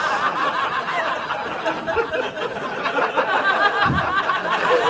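Audience laughing at a punchline, loudest at first, dying down over a couple of seconds, then swelling again about three seconds in.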